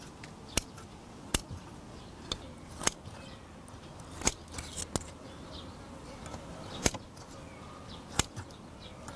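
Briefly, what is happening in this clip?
Metal tongs and kitchen scissors clicking and clinking against clam shells and a cast-iron cauldron-lid pan while seafood stew is served and octopus is cut, in many short sharp clicks.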